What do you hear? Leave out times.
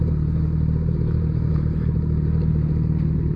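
Motorcycle engine running steadily at low speed, heard from the rider's seat: an even, low engine note that neither rises nor falls.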